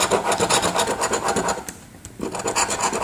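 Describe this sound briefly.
A large coin scraping the latex coating off a scratch-off lottery ticket in long runs of rapid rasping strokes.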